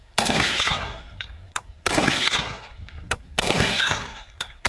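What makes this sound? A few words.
pistol gunshots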